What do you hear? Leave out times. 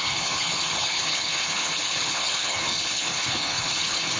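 Power tool cutting and grinding stone, a loud steady hiss and whine.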